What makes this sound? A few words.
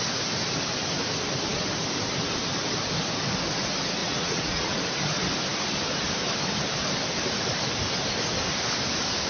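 waterfall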